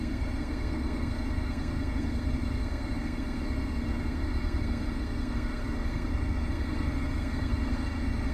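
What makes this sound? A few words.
crossing bell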